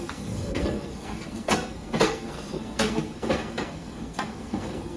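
Kitchen clatter: a run of sharp knocks and clicks as cookware and dishes are handled on a counter. It starts about one and a half seconds in, with a knock every half second or so.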